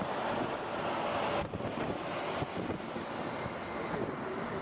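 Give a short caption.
Steady road and engine noise of a moving car, with indistinct voices underneath.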